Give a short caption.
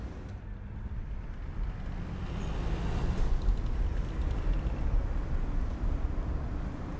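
Road traffic noise.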